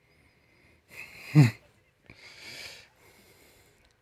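A person's breathing: a sharp, wheezy breath ending in a short voiced sound that falls in pitch, then a softer breathy exhale about a second later.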